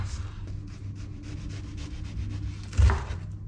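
Chef's knife cutting through an onion on a wooden cutting board: a soft scraping of the blade through the onion, then one loud knock of the knife on the board about two and a half seconds in.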